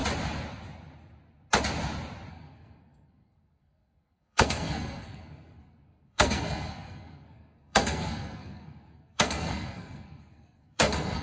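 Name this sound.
rifle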